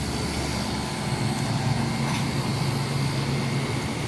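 A steady low engine hum, like a motor vehicle running nearby, a little stronger from about a second in.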